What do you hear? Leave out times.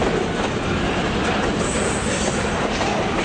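HO scale model freight cars rolling past on the track, their wheels clattering steadily over the rail joints.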